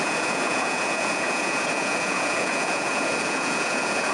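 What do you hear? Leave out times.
Aquarium equipment running: a steady hiss with a few thin, high whining tones held at a constant pitch.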